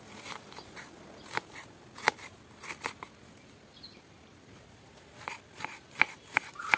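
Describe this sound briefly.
Kitchen knife chopping an onion on a wooden cutting board.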